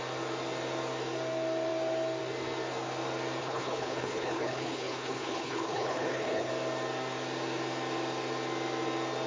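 Stihl BG 86 C handheld leaf blower running steadily, its small two-stroke engine holding one even speed under the rush of its fan.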